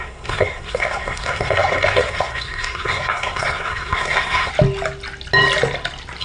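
Water pouring in a thin stream into a glass bowl of liquid while a whisk stirs it. A single sharp, ringing clink of glass about five seconds in.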